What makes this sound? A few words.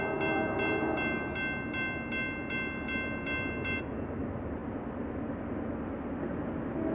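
crossing bell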